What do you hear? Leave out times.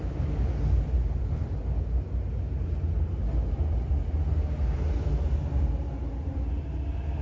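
MTR Kwun Tong line Q-train arriving at the platform.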